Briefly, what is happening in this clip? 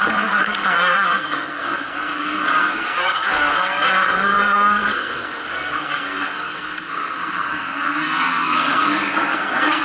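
Yamaha YZ125 two-stroke motocross engine at race pace, revving hard and backing off through the corners, its pitch rising and falling several times, with other motocross bikes running close by.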